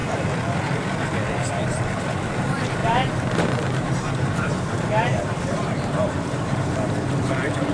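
Harbour ambience: a steady rush of wind and water with indistinct voices of the catamaran crews calling in the background.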